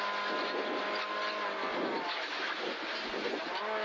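Ford Fiesta rally car's engine heard from inside the cabin, running hard at high revs. About two seconds in the engine note dips briefly, then climbs steadily again.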